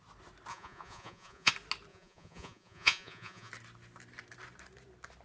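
Hands handling a small stitched leather pouch: faint rustling of the leather and a few sharp clicks, the two loudest about one and a half and two and a half seconds in.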